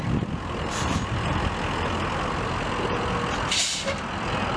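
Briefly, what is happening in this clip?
The 1984 Ford F800 truck's Caterpillar 3208 V8 diesel engine running.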